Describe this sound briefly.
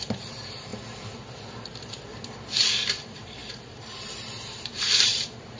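Paper being handled and drawn on with a felt-tip marker: a few short scratchy rustles.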